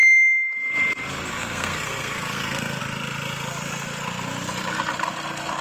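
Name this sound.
ding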